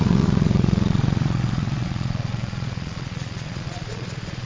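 A motor vehicle's engine running nearby: a low, steady hum that is loudest in the first second or so and then slowly fades as it moves away. Near the end there is a quick run of faint high ticks, about six a second.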